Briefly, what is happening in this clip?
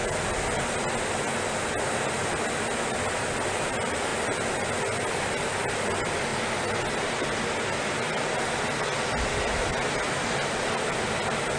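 Chocolate processing machinery running: a steady, unbroken mechanical noise with a faint high whine in it.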